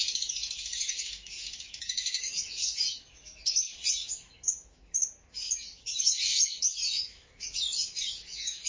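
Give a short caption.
Birds chirping and chattering in rapid, high-pitched chirps, almost without pause, with a few short breaks along the way.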